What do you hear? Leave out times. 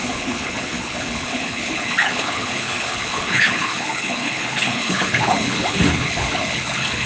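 Toilet flushing.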